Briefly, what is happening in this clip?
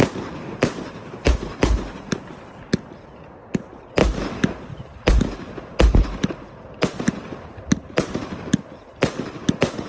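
Top G 293-shot firework cake firing shot after shot.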